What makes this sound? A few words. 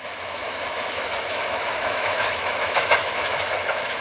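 train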